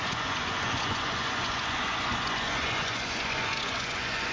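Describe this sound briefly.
Ecolumix 19 kPa cordless stick vacuum running steadily with its brush nozzle, vacuuming a car's interior: an even airflow rush with a faint thin whine.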